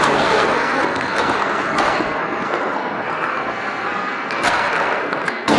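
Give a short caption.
Ice hockey play close to the goal: skates scraping the ice with sticks and puck clattering, a loud noisy wash full of sharp knocks.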